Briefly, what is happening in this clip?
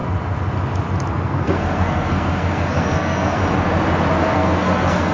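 A train running on the tracks: a steady rumble.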